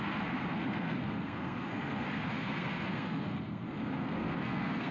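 Twin-jet Gloster Meteor fighters making a low pass, with loud, steady jet noise that holds at an even level throughout.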